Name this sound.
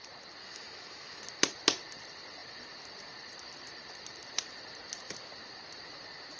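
cricket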